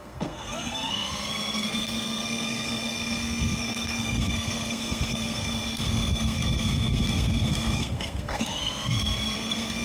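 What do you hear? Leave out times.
Electric drive motors and gearbox of a battery-powered ride-on toy Audi R8 Spyder whining as it drives.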